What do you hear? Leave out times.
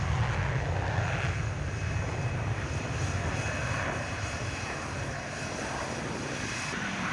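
Twin General Electric F404 jet engines of Finnish Air Force F/A-18C Hornets on the takeoff roll with afterburner.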